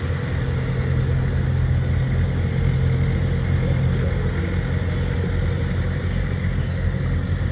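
Steady low rumble with a faint constant hum above it and no distinct calls.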